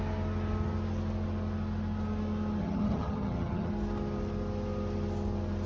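Septic-tank emptying vacuum tanker's engine and pump running steadily: a constant drone with a few held tones and no change in pitch.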